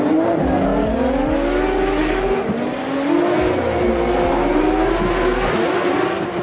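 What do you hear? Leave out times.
Two drift cars in a tandem run, engines held at high revs with the pitch swinging up and down as the throttle is worked through the slides, over the screech of spinning tyres.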